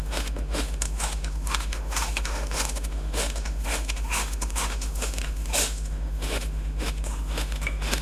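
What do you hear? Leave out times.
Close-up biting and chewing of a frozen, ice-crusted ball-shaped sweet: many quick, irregular crunches of the icy shell being broken between the teeth. A steady low hum runs underneath.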